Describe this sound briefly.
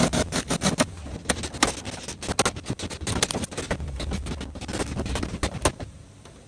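Cordless drill working on thin riveted aluminium aircraft skin, giving way to a run of irregular metallic clicks and taps.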